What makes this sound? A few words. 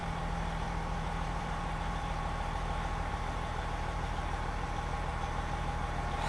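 truck engine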